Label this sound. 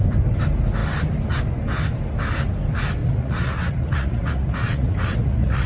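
paintbrush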